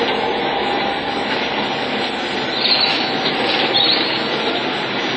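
Model railway train running on the layout: a steady mechanical hum and rattle, with two brief high squeals about two and a half and four seconds in.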